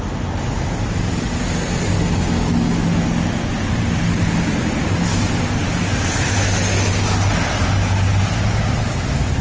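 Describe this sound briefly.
Steady road traffic on a busy city street: car, van and motorbike engines passing.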